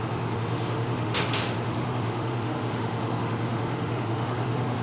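Engine of a C.P. Huntington-style miniature zoo train locomotive idling with a steady low hum. About one and a half seconds in there is a brief, sharp double burst of noise.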